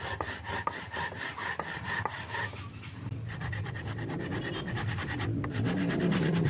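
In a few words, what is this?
hand saw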